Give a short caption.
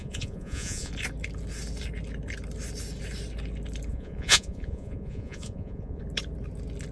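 Close-up eating of bone-in chicken wings: wet chewing, biting and small crunches over a steady low hum.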